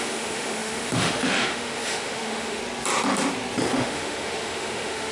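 Hand tools knocking and clinking against a metal transmission case and steel workbench: five or so sharp metal knocks in short clusters, about half a second in and again about two and a half to three and a half seconds in.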